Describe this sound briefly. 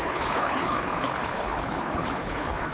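City street ambience.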